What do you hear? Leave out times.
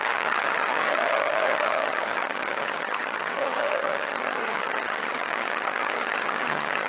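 Audience applauding steadily after a live orchestral cantorial performance, with a few voices calling out over the clapping.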